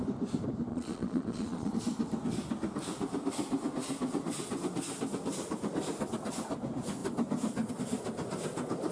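LMS Princess Coronation Class steam locomotive 6233 Duchess of Sutherland, a four-cylinder Pacific, running through at speed with a fast, even beat of exhaust. It passes underneath, and its train of coaches follows with the clatter of wheels on rail joints.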